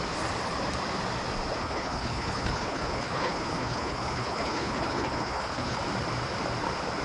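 Steady rush of a shallow river's current flowing around the wader, an even wash of water noise with no breaks, and a faint steady high tone above it.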